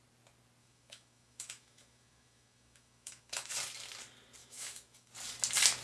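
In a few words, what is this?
food pouch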